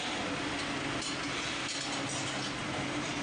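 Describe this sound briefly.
Fish-processing line machinery running: a steady mechanical hum with a low drone, with scattered metallic clicks and clanks over it.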